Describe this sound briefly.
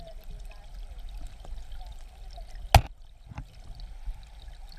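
Flowing river water recorded underwater.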